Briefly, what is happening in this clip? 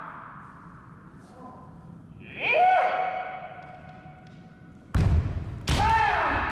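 Kendo sparring.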